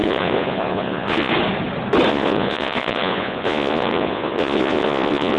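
Fireworks going off in quick succession: a series of loud bangs roughly a second apart, each trailing off into a noisy rumble.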